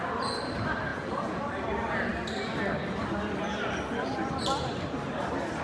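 A basketball bouncing on a hardwood gym floor as a player dribbles at the free-throw line, over steady crowd chatter.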